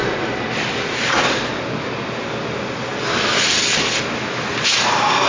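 A few soft rustles and light bumps: a person's clothing and body shifting against a door and floor, about one, three and a half and four and a half seconds in.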